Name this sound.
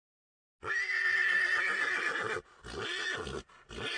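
horse; hornbill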